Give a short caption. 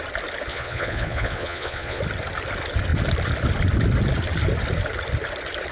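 Steady trickle of running water from a shallow creek and a water filter's hose rinsing out a skinned rattlesnake.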